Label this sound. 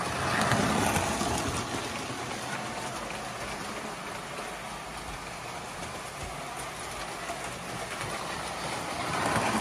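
toy train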